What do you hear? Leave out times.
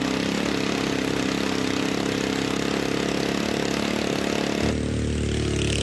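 Crosskart's Predator 459 single-cylinder engine running hard under load through a lap, its revs rising and falling.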